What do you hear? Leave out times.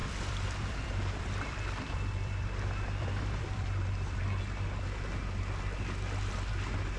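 Boat motor running steadily, a constant low hum, with wind buffeting the microphone and water washing along the hull.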